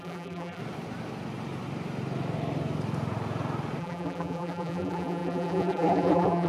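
A motor running, heard as a low steady hum under a rushing noise that grows louder toward the end.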